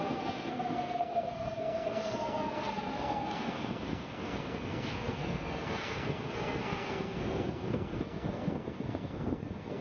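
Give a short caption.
Brasília Metro electric train running through a station, with wheels clattering and squealing on the rails.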